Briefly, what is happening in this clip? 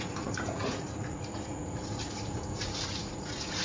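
Thin plastic bag rustling and crinkling in irregular crackles as it is handled and opened, over a steady low hum.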